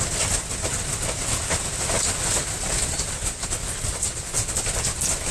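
Boxwood sprigs rustling and crackling as they are handled and pushed into floral foam: irregular soft clicks and leaf rustles, the sharpest about two seconds in.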